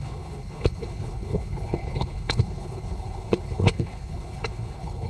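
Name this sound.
monkey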